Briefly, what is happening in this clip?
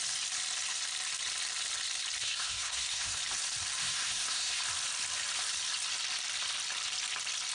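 Green bell pepper (capsicum) strips sizzling in hot oil in a kadhai, a steady frying hiss, with the strips turned now and then by a wooden spatula.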